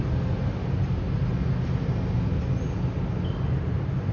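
Heavy demolition machinery running, a steady low engine rumble with no breaks or impacts.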